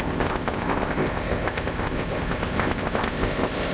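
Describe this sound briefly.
A boat under way at sea: steady wind buffeting the microphone over the rush of water along the hull.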